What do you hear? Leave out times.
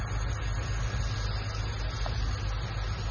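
Insect chorus: a steady high-pitched trill.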